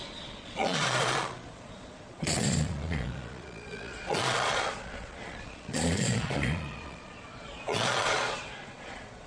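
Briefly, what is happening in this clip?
Barbell loaded with 108 kg of bumper plates set down on rubber gym flooring rep after rep during a set of sumo deadlifts, each touchdown a heavy thud.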